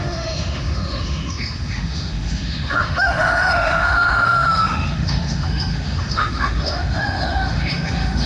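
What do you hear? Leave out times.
Roosters crowing again and again, some farther off.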